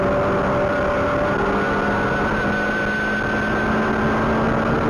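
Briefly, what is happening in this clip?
BMW engine heard from inside the cabin under hard acceleration down a straight, loud over road and wind noise.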